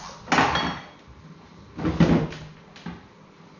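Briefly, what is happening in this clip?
Potatoes being mashed and mixed with milk in a pot: the utensil knocks and scrapes against the pot in irregular clunks.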